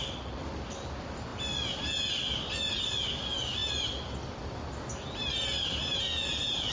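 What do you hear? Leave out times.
A songbird singing.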